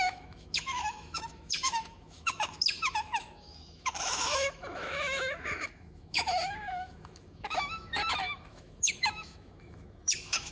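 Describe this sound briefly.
Otter squeaking and chirping: a string of short, high calls, many falling in pitch.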